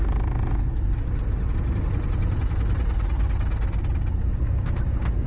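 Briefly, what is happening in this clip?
Light aircraft's piston engine running steadily, heard loud inside the cockpit.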